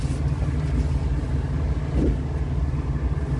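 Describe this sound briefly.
Steady low hum of a vehicle engine idling, heard from inside the cabin, with a few light knocks and clicks scattered through it.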